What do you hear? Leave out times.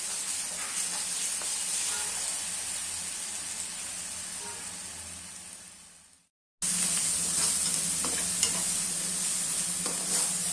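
Sliced onions and green chillies sizzling in oil in a kadai while a spatula stirs and scrapes them around the pan, with scattered clicks of the spatula on the pan.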